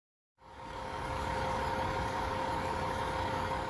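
Silent for the first half second, then a fire engine's diesel engine running steadily at the scene, a low rumble with a steady hum held over it.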